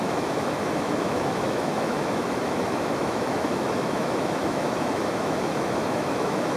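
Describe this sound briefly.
River whitewater rushing steadily as the rapid churns over a standing wave.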